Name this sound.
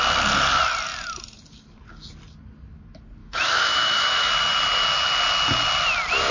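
electric knife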